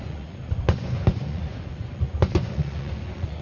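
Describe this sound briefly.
Aerial firework shells bursting in a display: about a dozen sharp bangs at irregular intervals, some in quick pairs, over a continuous low rumble.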